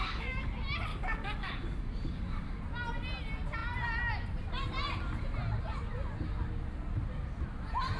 榮星公園, Zhongshan District - Kids sounds
Kids play area, Binaural recordings, Zoom H4n+ Soundman OKM II